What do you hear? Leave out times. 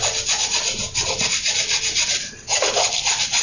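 A chocolate bar being scraped into shavings.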